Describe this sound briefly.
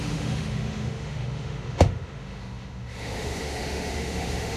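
Engine of a radio-controlled model aircraft running, its pitch rising and falling several times.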